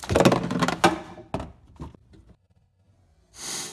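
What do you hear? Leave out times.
Metal clicks, rattling and crackling as the negative terminal clamp is pushed onto the BMW i3's 12-volt battery post and sparks on contact.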